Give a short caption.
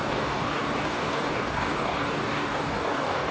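RC plane's motor and propeller running at a steady pitch in flight, heard through the onboard camera's microphone with rushing wind.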